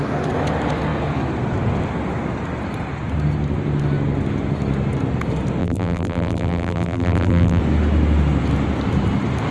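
Steady road traffic noise, with a deeper engine hum that swells twice, about three and a half seconds in and about seven and a half seconds in.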